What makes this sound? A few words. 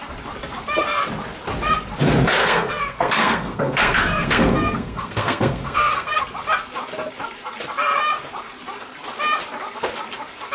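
machete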